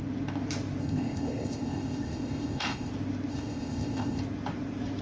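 Light clicks and taps of hands and a screwdriver working at the power-supply board of an opened HP LaserJet 1020 printer, with one sharp click about three seconds in, over a steady low hum.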